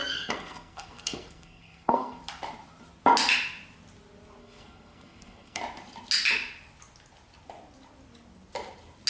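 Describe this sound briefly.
Dog bowls knocking and clinking against each other and the floor.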